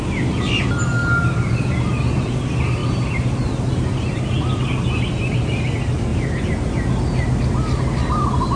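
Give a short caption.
Small birds chirping and calling in short, scattered bursts, over a steady low hum.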